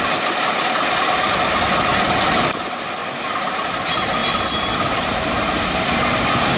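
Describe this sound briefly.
DB Class V 65 diesel-hydraulic locomotive's engine running as it hauls coaches slowly along the track.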